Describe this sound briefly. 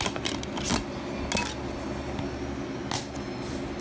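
Plastic DVD case clicking and snapping as it is opened and the disc is pried off its centre hub: about seven sharp clicks.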